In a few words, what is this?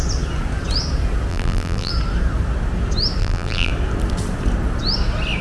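bird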